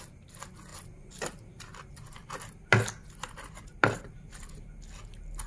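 Pestle grinding chilies, shallots and garlic in a stone cobek (Indonesian mortar) for sambal: a run of soft scraping and crushing clicks, with three sharper knocks of pestle on stone, the loudest two around the middle.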